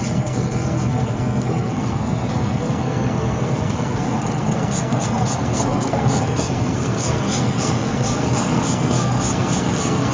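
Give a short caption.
A bandage being wrapped around a dog's hind leg.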